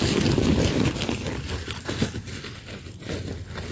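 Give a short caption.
Rustling and crinkling from hands at work, with many small irregular clicks and knocks.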